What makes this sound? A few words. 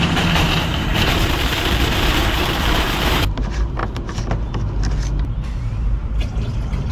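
shopping cart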